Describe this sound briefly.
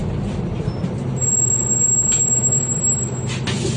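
MAZ-203 city bus heard from inside the cabin: the engine runs with a low hum that sinks in pitch.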